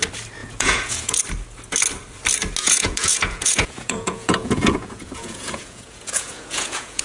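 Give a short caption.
Socket ratchet clicking in short runs, mixed with sharp metallic clinks of hand tools, as the 18 mm strut pinch bolt is loosened with a socket and wrench.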